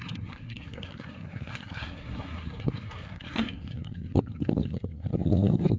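Wind buffeting the microphone over water lapping against a small wooden outrigger boat, with a few sharp knocks; the rumble swells louder near the end.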